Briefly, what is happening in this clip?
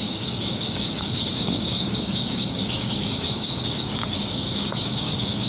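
Steady, high-pitched chorus of insects, like crickets, with a few brief, faint bird chirps scattered through it.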